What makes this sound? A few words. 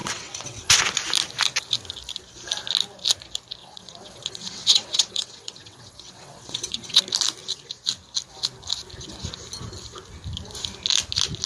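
skunk eating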